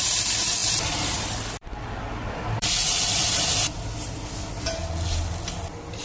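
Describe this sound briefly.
A run of short kitchen sounds from braising a roast. Liquid is poured and splashes into a pot.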